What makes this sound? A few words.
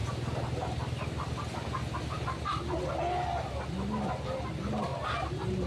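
bird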